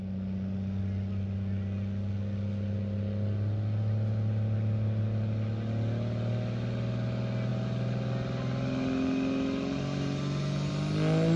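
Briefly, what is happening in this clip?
Diesel pickup truck's engine running hard under full load as it pulls a weight-transfer sled.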